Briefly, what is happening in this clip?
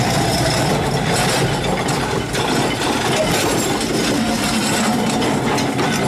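Vintage electric tram running along its rails, with a steady rumble and rattle of wheels and car body.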